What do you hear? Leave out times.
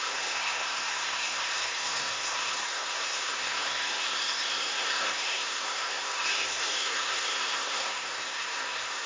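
Bandsaw running steadily while it cuts the outline of a guitar body out of a wooden blank, the wood rubbing on the table as it is turned to follow the line.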